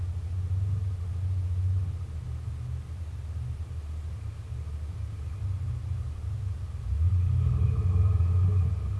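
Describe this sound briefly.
A 4x4's engine running at low revs on an off-road climb.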